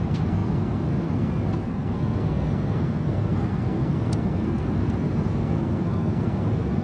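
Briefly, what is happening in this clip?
Steady, loud low drone of a Boeing 777-300's economy cabin at cruise: engine and airflow noise from the airliner, with a few faint clicks.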